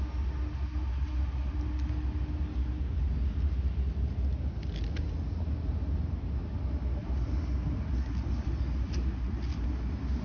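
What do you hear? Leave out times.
Freight train rolling past with its diesel locomotives, a loud, deep, steady rumble.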